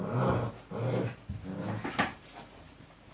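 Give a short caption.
Six-week-old Gordon setter puppies making small growls and whines as they play-fight. The calls come in short bursts.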